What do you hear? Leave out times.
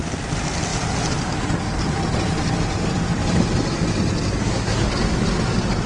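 Road and wind noise inside a moving car: a steady rumble and rushing hiss.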